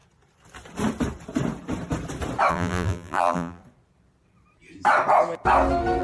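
Shiba Inu-type dog barking and yowling in a string of rising calls, the loudest about three seconds in, then more calls after a short pause.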